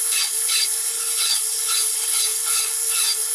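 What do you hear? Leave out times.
Handheld rotary tool spinning a small drum bit that grinds into a pine dummy head: a steady high motor whine whose pitch wavers and dips as the bit bites into the wood, over a dry, raspy grinding of wood.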